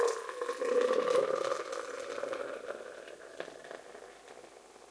pouring bier
pouring a glas of beer
beer, glass, pouring